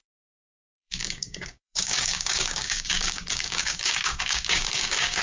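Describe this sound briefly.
Football card pack wrappers crinkling and tearing open, and the cards being handled and slid against each other, in stretches broken by a few short silences.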